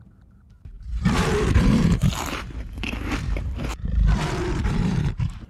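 Two long, loud roars, the first starting about half a second in and the second following right after it.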